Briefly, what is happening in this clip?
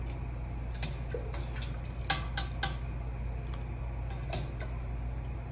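Slotted spoon scraping and clinking in a stainless steel pot while chunks of chicken and pineapple with dripping broth are dropped through a plastic canning funnel into a glass jar.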